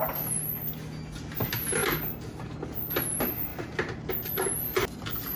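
Scattered plastic clicks and knocks as the lid and motor top of a small yellow electric blender are fitted onto its jar, the loudest knock near the end, over a faint steady hum.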